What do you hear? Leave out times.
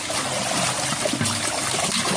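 Water churning and splashing in a crowded fish-harvest net as fish are scooped out with baskets and bowls.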